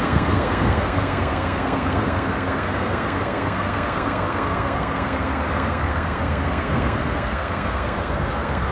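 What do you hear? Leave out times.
Steady city traffic noise, with a low engine drone from road vehicles.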